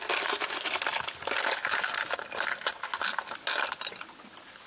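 Hard plastic fishing lures clicking and rattling against each other and the plastic compartments of an open tackle box as a hand rummages through it. Irregular small clicks and rustles that thin out in the last second.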